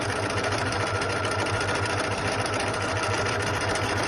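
Domestic electric sewing machine stitching steadily at a fast, even rate, with an embroidery foot fitted and the feed dogs dropped for free-motion embroidery.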